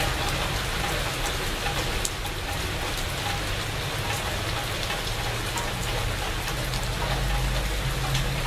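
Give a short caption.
Steady rain falling on leafy shrubs: a continuous patter with single drops ticking now and then, and a low rumble underneath.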